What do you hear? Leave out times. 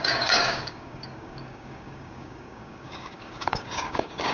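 Small metal tools handled on a metal workbench.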